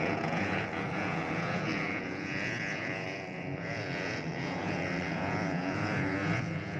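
Several motocross bikes' engines running and revving on the dirt track, many engine notes overlapping, their pitch rising and falling as the riders work the throttle.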